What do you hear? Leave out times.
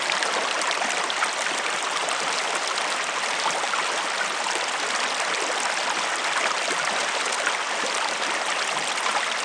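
Steady running water, like a small stream, holding even throughout with no change.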